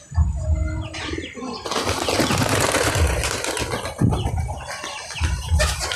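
Pigeons flapping their wings as they are let out of a loft, thickest from about one and a half to three and a half seconds in, with a single sharp knock about four seconds in.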